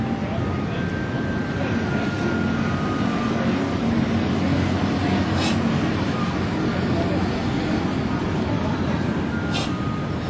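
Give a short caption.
Steady outdoor city background noise like distant traffic, with faint snatches of voices and a few sharp clicks spread through it.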